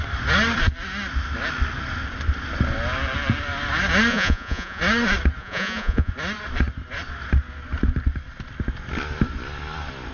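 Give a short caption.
Dirt bike engine heard from on board, repeatedly revving up and dropping back as the rider accelerates and shifts over the track, with wind noise and knocks from the rough ground.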